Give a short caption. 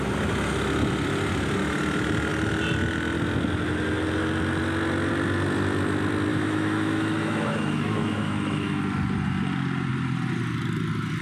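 Road traffic heard from a moving vehicle: engines running with a note that rises and falls, and steady road noise, with a short horn toot now and then.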